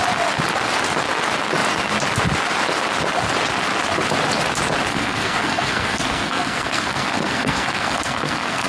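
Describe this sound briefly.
Steady rain falling on a wet yard, a continuous hiss with scattered sharper drops striking close by.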